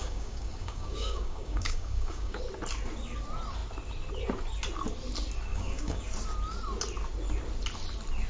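Close-mouthed chewing and wet lip-smacking of someone eating rice and curry by hand, as irregular sharp mouth clicks. A bird chirps briefly a few times in the background.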